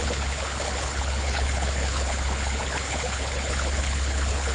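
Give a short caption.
Flowing stream water: a steady, even rush, with a few faint clicks.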